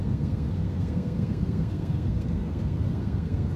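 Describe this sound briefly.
Steady low rumble of jet engines and rushing air inside the cabin of an Airbus A320 on final approach, descending low toward the runway.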